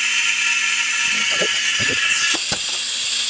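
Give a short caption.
A powered fluid-transfer pump whirring steadily as it pushes automatic transmission fluid through a hose into the transmission's fill port, topping up a transmission found low on fluid.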